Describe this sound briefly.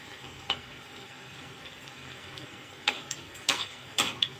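Hot oil sizzling steadily in an aluminium kadai, with a metal slotted spoon clinking against the pan.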